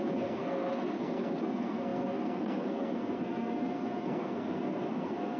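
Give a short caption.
Onboard running sound of a Fukuoka City Subway 1000 series train, rebuilt from chopper control to a VVVF inverter: a steady rumble of wheels on rail with a thin steady whine.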